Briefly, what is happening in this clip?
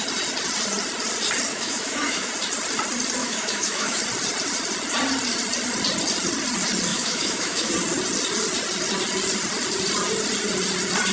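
Hot oil sizzling steadily in a wok as food deep-fries on a gas stove, with a few light clicks of a utensil.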